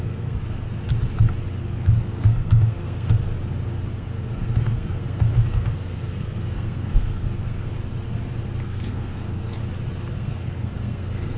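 Typing on a computer keyboard: scattered keystrokes in short irregular bursts, over a steady low electrical hum.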